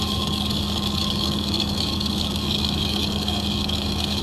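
Welding arcs hissing and crackling steadily on a steel pipe joint, over a steady low hum of welding machines.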